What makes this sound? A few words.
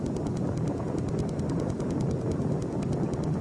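racetrack ambience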